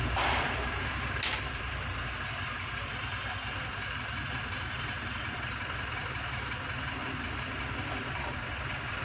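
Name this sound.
traffic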